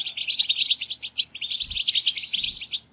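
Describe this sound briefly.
Several European goldfinches giving rapid, overlapping twittering calls, the group 'batbata' chatter, with only brief lulls.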